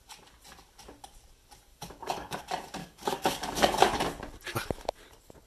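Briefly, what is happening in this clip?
Hands setting up a drip coffee maker: a paper filter crinkling into the brew basket, with clicks and knocks from the plastic machine and its stainless steel carafe, in scattered bursts.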